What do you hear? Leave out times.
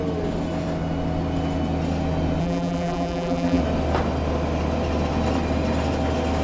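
Ride-on industrial floor sweeper's small engine running with a steady hum as it is driven slowly up the ramps onto a trailer.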